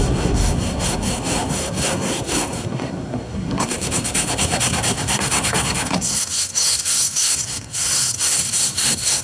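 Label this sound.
hand abrasion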